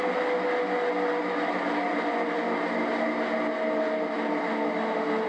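Specialized S-Works Ground Control mountain-bike tyre running on the motor-driven drum of a rolling-resistance test machine: a steady whir with a hum of several tones that slowly shift in pitch.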